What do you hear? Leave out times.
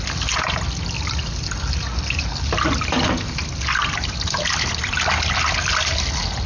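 Tap water running and trickling into a stainless steel sink as hands rinse and handle bundles of fresh vegetables, with frequent short splashes and knocks.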